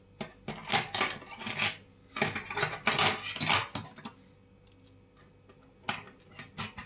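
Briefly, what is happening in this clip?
Small metal watch parts and watchmaker's hand tools clicking and clattering on the bench in irregular short bursts, with single sharp clicks in between.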